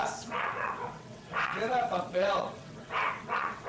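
A dog barking and yipping in a quick series of short barks, with a brief lull about half a second in.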